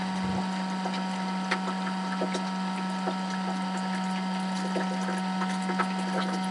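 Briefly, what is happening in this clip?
A faint, steady electrical-sounding hum with scattered small ticks.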